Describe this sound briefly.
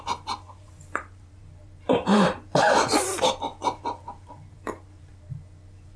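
A man coughing behind his hands: a run of short muffled coughs.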